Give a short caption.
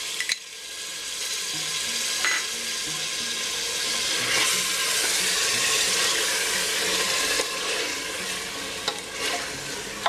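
Chicken and masala sizzling on high flame in a pressure cooker as yogurt is spooned in and stirred.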